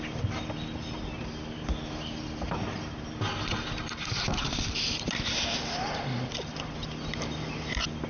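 Scattered light knocks and rustling as someone gets up from a folding camp chair and moves about on a wooden deck, then camera handling noise as the camera is picked up, with a few sharper clicks near the middle and near the end.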